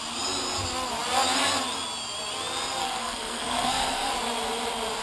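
X525 quadcopter's electric motors and propellers whining and buzzing, the pitch wavering as the motors speed up and slow down while it hovers low and comes down to land.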